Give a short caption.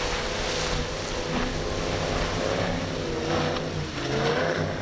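Performance powerboat's engines running hard at speed through rough water, the engine note rising and falling as the throttle changes, over a steady rush of spray, water and wind.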